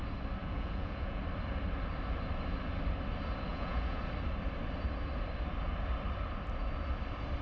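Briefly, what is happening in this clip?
Airbus A340-300's four CFM56 turbofan engines at take-off power: a loud, steady jet roar, heaviest in the bass.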